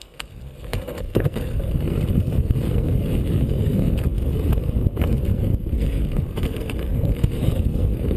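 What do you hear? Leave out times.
Wind rushing over a helmet-mounted camera's microphone together with the rumble of mountainboard wheels rolling over grass and dirt at speed. A few knocks come as the board rolls off the wooden start ramp.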